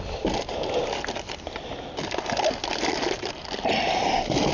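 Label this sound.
rustling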